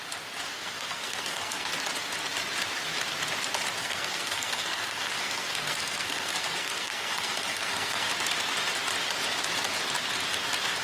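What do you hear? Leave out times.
HO-scale model freight cars rolling past on the track.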